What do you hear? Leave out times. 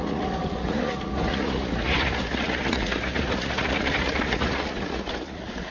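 Wind buffeting the camera microphone over the continuous rumble and rattle of a Trek Fuel EX 7 mountain bike rolling along a dirt trail, with many small knocks from the tyres and frame over bumps.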